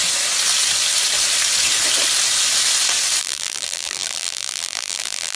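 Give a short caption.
Small pieces of raw chicken searing in hot olive oil in a stainless frying pan: a steady sizzling hiss with a few sharp pops of spattering oil. The pan is very hot.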